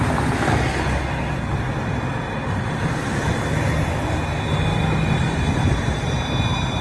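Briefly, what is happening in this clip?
Electric streetcar approaching and slowing into the stop over a steady low rumble of street traffic.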